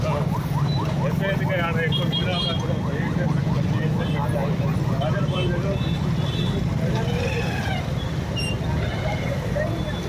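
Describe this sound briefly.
Busy city-street ambience: steady traffic noise with people talking, and several short vehicle-horn toots.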